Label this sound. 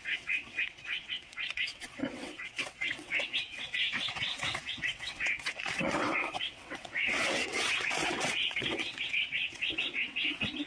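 bird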